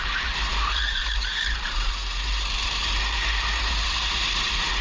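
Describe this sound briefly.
Racing kart's engine heard from onboard, running hard and rising and falling in pitch several times as the kart slows for corners and accelerates out of them. A steady low rumble sits underneath.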